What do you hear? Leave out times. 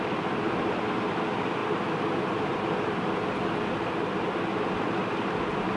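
Steady mechanical hum and hiss with a few faint steady tones, unchanging throughout.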